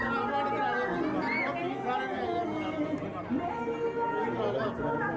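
Overlapping chatter of several people talking at once, with no single clear voice.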